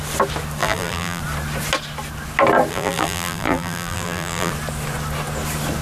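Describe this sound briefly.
Footsteps through dry grass, with scattered knocks and clunks from a person carrying a canoe overturned on the shoulders, over a steady low hum.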